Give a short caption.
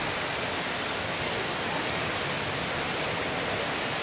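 Heavy rain pouring down over rooftops, a steady, even hiss with no single drops or thunder standing out.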